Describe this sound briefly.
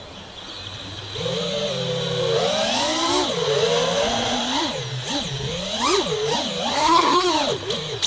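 FPV quadcopter's brushless motors whining as it flies. The pitch swings up and down with the throttle, with several sharp rising punches that are the loudest moments.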